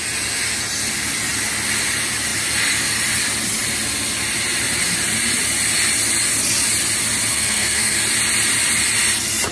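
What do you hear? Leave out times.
CNC plasma cutter's torch cutting thin galvanised steel sheet: a loud, steady hiss of arc and air.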